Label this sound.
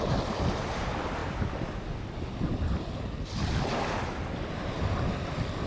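surf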